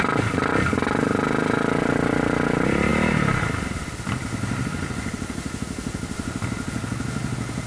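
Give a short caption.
Motorcycle engines running as the bikes pull away and ride a dirt trail, the pitch rising and falling with throttle and gear changes.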